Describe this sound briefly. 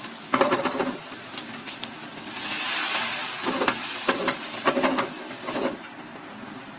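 Shredded vegetables and crab sizzling in a hot frying pan over a gas burner.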